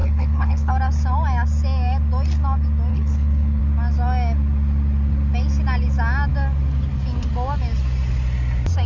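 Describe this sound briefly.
Steady low drone of a Volkswagen Kombi's engine heard from inside the cab while driving, with a voice over it.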